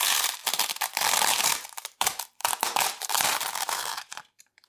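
Paint-covered adhesive masking being peeled off a canvas in several long pulls, a ripping, crackling noise, with a few short crackles near the end.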